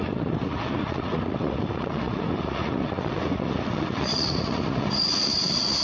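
ChS8 electric locomotive and its train running through a tunnel toward the listener, a steady low noise, with a high-pitched squeal that comes in about four seconds in, breaks off briefly and then holds.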